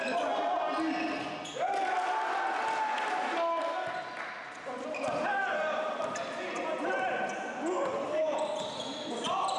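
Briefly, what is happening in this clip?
Basketball dribbled and bouncing on a wooden sports-hall court during play, with indistinct voices of players and onlookers calling throughout, all echoing in the large hall.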